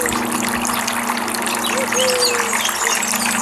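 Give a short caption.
Water trickling and splashing steadily from the tiers of a Smart Garden Queensbury three-tier solar fountain, spilling over the bowl rims into the bowls below.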